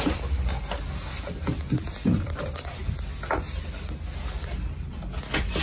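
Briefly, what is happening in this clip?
Light scattered knocks and clicks from handling fittings and moving about in a small boat cabin, over a low steady rumble.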